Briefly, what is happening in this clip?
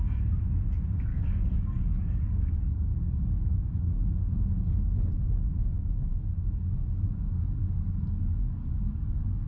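Steady low rumble of a car's engine and tyres heard from inside the cabin while driving slowly, with small rises and falls in engine pitch.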